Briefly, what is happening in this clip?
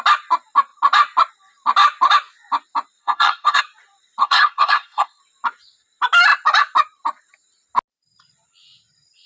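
Hen cackling.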